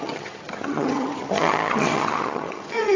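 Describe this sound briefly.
A knock and scuffing as a person gets up from a low bench.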